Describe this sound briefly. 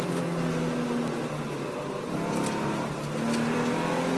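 A Porsche's engine heard from inside the car during a hard autocross run, revving up and falling back again and again through the gears and corners.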